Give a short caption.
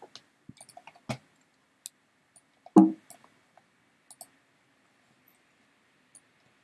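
Scattered small clicks and ticks from a computer mouse and desk handling.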